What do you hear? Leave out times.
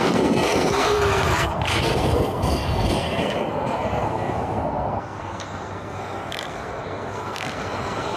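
ARRMA 8S RC basher truck driving on dirt.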